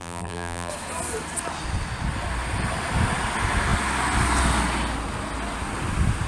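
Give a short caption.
A car passing along the street.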